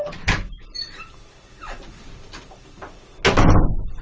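Wooden interior door being opened and shut: a latch click near the start, a few fainter knocks, then the door closing with a loud thump about three and a half seconds in.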